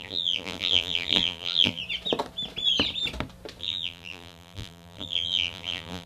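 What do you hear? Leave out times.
Young chickens peeping over and over: short, high, falling calls in quick runs, with scattered light taps and a low steady hum underneath.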